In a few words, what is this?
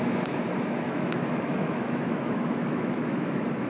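machinery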